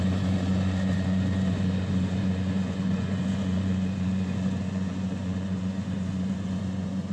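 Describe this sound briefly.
Kubota DC70Plus rice combine harvester's diesel engine and threshing machinery running steadily with a low droning hum. The sound swells a little early on.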